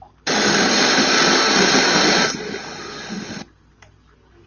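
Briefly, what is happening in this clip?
FM radio receiver hissing with interstation static in three loud bursts, muted in short gaps between them as the preset and tuning buttons are pressed.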